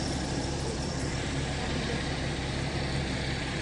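Fire truck engine idling steadily, a constant low hum.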